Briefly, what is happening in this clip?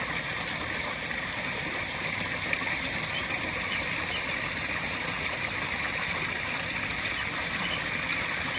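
Running water in a koi pond, a steady even rush, with a few faint ticks now and then.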